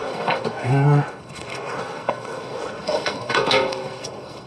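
Steel ball joint press parts and hand tools clicking and clinking as the press is set up against a steel axle knuckle, with one sharp metallic clank about three and a half seconds in that rings briefly.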